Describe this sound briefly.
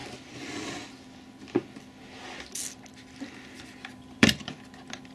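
Plastic clicks, knocks and short rubbing sounds from handling an AEG UltraOne vacuum cleaner's body and attachments.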